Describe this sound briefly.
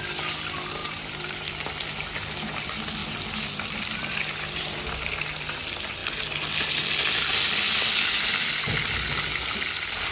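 Whole tilapia shallow-frying in hot oil in a pan.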